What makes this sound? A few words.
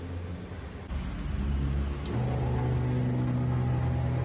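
water pump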